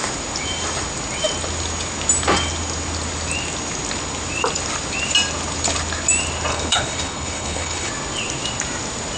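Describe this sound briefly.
A puppy's rubber squeak ball being chewed and squeezed, giving short squeaks at irregular intervals. About five are loud and several are fainter, with long gaps between them.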